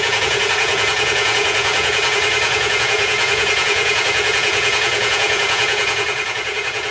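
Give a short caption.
Ford 7.3 PowerStroke V8 turbo diesel, fitted with a Holset HX50 turbo, on its first start with the new turbo: near silence with a couple of faint clicks.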